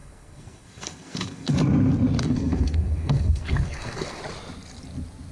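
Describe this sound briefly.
Kayak paddling: a double-bladed paddle dipping and splashing through the water.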